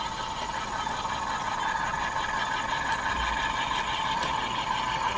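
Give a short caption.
HO-scale model diesel freight train running past with a string of coal hoppers, making a steady engine-like drone that grows slowly louder.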